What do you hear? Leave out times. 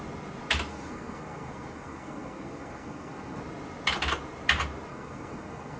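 Slow typing on a computer keyboard: single keystrokes and short runs of two to four.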